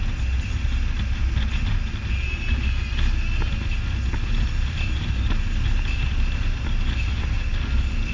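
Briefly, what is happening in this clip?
Can-Am Spyder ST Limited three-wheeled motorcycle under way: a steady engine drone with road and wind noise.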